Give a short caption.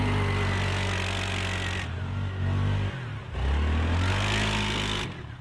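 Yamaha Grizzly 700 ATV's single-cylinder engine revving hard in repeated bursts of throttle while being ridden.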